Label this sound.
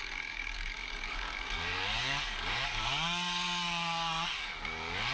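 chainsaw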